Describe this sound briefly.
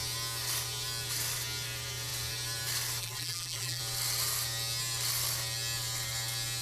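Electric beard trimmer buzzing steadily as it cuts through a long full beard.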